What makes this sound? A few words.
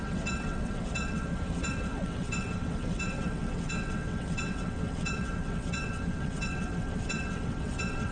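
locomotive bell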